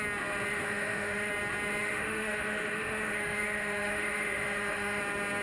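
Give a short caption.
Delta Ray RC plane's electric motor and propeller running at steady throttle in flight, a droning whine whose pitch wavers slightly a couple of times, heard close up from a camera on the plane with wind rushing over the microphone.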